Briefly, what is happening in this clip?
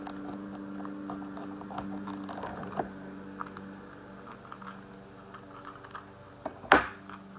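Kitchen knife clicking and tapping on a cutting board as small green chili peppers are cut: scattered light clicks.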